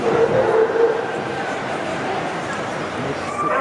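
A dog giving one short call, about a second long near the start, over the steady chatter of a crowd.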